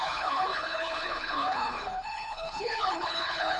義勇廟, Xinpu Township - In the square of the temple
In the square of the temple, Hakka Opera, Binaural recordings, Sony PCM D100+ Soundman OKM II